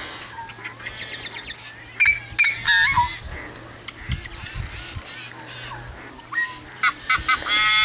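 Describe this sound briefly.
Yellow-headed blackbird calling: harsh buzzy rasps and short loud squawks.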